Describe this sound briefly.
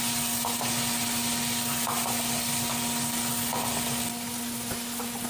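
Napa cabbage stems sizzling in hot oil as they are stir-fried, with a spatula clacking against the pan several times.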